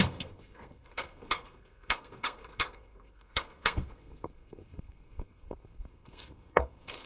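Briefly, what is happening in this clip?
Kitchen handling noises.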